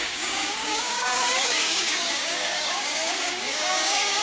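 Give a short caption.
Several nitro RC truggies racing together, their small two-stroke glow engines revving up and down over one another.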